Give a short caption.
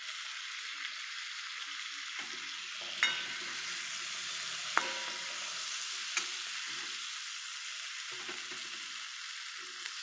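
Diced potato sizzling as it fries in oil with onion-tomato masala in a metal kadhai. A metal ladle stirs it, with a few sharp taps and scrapes against the pan.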